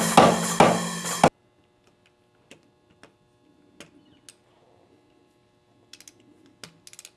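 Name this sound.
power hammer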